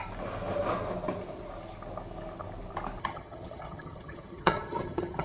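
Biryani rice and water boiling in an aluminium pressure cooker, a steady bubbling with small pops, and a single sharp metal knock about four and a half seconds in as the lid goes on.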